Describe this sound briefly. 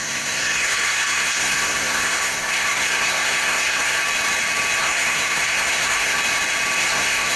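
Digitrax SDH164D sound decoder in an HO-scale locomotive playing an EMD SD40-2 diesel engine sound through the model's small speaker.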